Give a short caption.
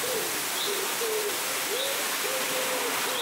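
A dove cooing.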